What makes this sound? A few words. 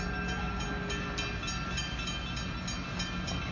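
crossing bell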